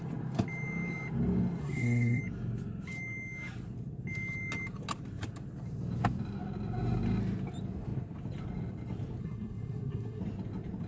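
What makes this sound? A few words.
SUV engine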